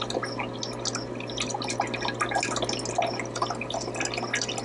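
Red Sea Reefer RSK 300 protein skimmer running in a bucket of water during its break-in: a steady low hum under constant dripping and small bubble pops and splashes.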